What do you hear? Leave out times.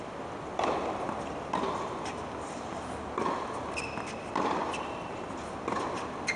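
Tennis balls struck by rackets in a baseline rally in an indoor arena.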